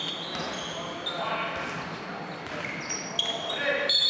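Players' voices and short, high sneaker squeaks on the wooden court, echoing in a large indoor sports hall.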